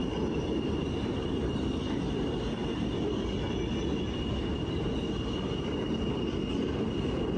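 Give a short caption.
New York City subway E train of stainless-steel R160 cars running along the platform, a loud steady rumble of steel wheels on rail.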